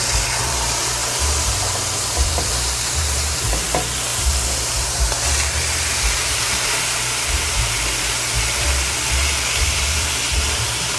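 Two ribeye steaks searing in a smoking-hot cast iron pan with a little avocado oil: a dense, steady sizzle that starts abruptly as the first steak hits the pan and holds at full strength.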